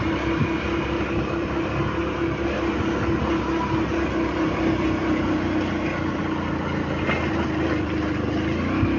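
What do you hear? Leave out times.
Motorcycle engine running steadily while riding along.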